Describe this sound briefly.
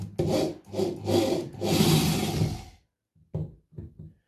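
Cordless drill-driver backing out screws from a door/window security lock, its motor run in a string of short bursts.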